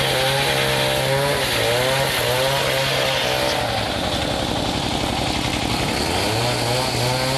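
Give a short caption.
Engine-driven circular sawmill blade ripping lengthwise through a large log, with the engine running under load. The sound is loud and steady.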